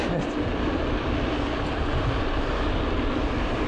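Steady wind noise on the microphone with the hum of mountain-bike tyres rolling on asphalt, as the bike rides along at speed.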